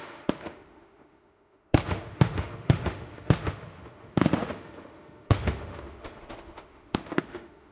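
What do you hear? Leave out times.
Aerial firework shells bursting in rapid volleys of sharp bangs, each with an echoing tail.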